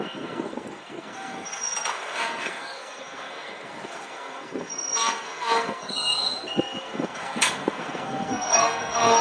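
Freight cars of a passing train, covered hoppers and tank cars, rolling by on steel rails, with short high squeals from the wheels and scattered clanks and knocks. A long steady high squeal sets in near the end.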